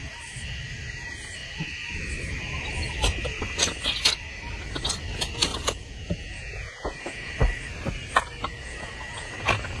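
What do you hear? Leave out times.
Steady chorus of crickets with a continuous high-pitched trill.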